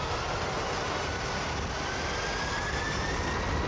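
Boeing 747's four jet engines spooling up toward takeoff thrust: a rising whine over a steady rush of jet-blast noise.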